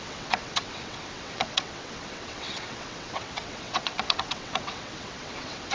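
Keypad buttons on a Thrane & Thrane phone handset being pressed: sharp separate clicks, a few in quick pairs, with a faster run of about eight in the middle.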